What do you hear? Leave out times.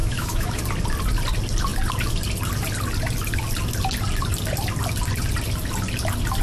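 Water dripping from a faulty tap that does not shut off fully into a concrete sink below: irregular small drip ticks over a low steady rumble.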